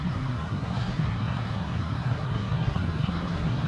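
Steady low rumble of outdoor background noise with no distinct sounds standing out.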